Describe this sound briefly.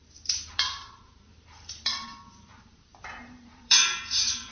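Kitchen knife scraping the skin off a fresh carrot, in a string of short scraping strokes, some in quick pairs, a few with a faint metallic ring.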